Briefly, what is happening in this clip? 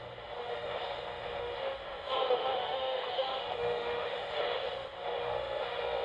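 Tinny, narrow-band station intro sound like an old AM radio.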